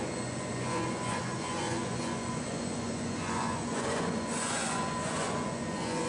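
Five-axis CNC milling machine cutting a laminated katsura wood block: a steady spindle whine with the rasp of the cutter in the wood, swelling into louder hissing passes about three and a half seconds in and again near the end.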